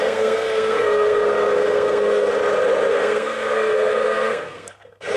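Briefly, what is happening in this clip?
Philips immersion blender running in a plastic jug, whipping garlic, salt and vegetable oil into a white emulsion.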